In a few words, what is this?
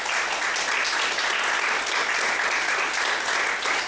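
audience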